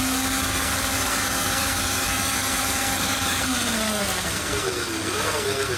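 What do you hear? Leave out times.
Electric drill spinning the drive shaft of a pair of homemade metal differential axles, its motor whining along with the whir of the gears. The pitch climbs, holds, and falls again several times as the drill's speed is varied.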